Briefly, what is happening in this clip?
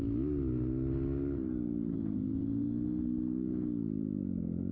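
Dirt bike engine running under way, its pitch rising and falling again and again as the throttle is worked and gears change. A few brief bursts of noise cut across it.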